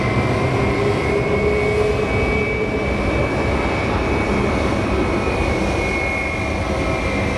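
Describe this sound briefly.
Airbus A330-200's Rolls-Royce Trent 700 turbofans running as the airliner approaches and lands.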